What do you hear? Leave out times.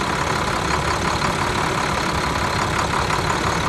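International 7400 truck's diesel engine idling steadily.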